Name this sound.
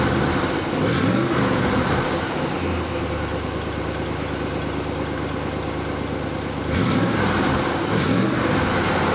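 car engine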